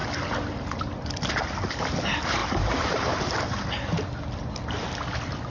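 Pool water sloshing and lapping around an inflatable float, with a few light knocks and one heavier thump about two and a half seconds in.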